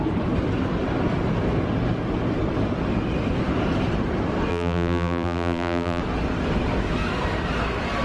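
Container freight train's loaded wagons rolling past, a steady, loud rumble of steel wheels on the rails.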